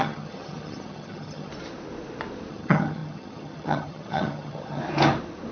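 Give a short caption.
Homemade wooden hand plane being worked on by hand while its blade is sharpened and set: about eight short, irregular scrapes and knocks of wood and metal, quiet gaps between them.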